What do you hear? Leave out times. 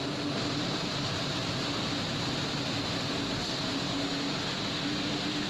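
Rubber-tyred Santiago Metro train running.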